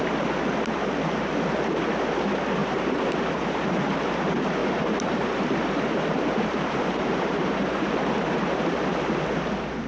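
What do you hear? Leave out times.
Steady rush of stream water flowing over a shallow rocky riffle.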